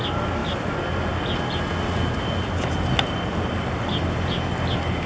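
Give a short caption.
Steady low rumble of a Horizon flybridge motor yacht's engines and bow wash as it cruises past at speed. Short high bird chirps come every so often over it.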